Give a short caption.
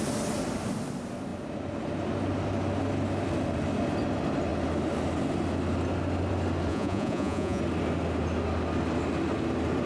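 Doosan DL200 wheel loader working, its diesel engine running steadily amid continuous plant machinery noise.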